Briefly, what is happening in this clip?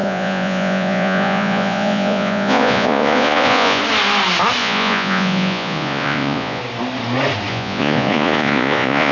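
Ford Puma rally car's engine revving hard on a climb, its pitch rising and dropping over and over with gear changes and lifting off for bends.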